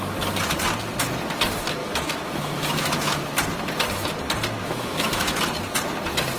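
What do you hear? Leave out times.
Office printer printing, feeding sheets out one after another with a steady run of rapid clicks and mechanical whirring.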